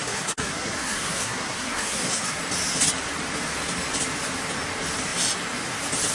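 Cotton mill machinery running: a steady, dense din with a low hum. It drops out for an instant about half a second in.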